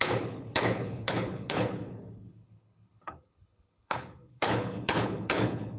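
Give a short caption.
A hammer striking a metal punch.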